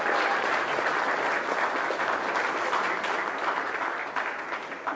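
Congregation applauding, the clapping slowly dying away and stopping just before the end.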